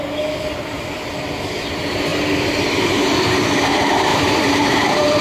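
BVB Bombardier Flexity tram passing close by, its wheels running on the rails with a steady hum over the rolling noise. It grows louder from about one and a half seconds in as the tram comes alongside.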